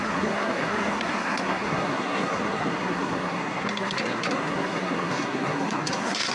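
Steady rush of flowing stream water, with a few light clicks and taps scattered through it as the snagged fishing line is worked free among the rocks.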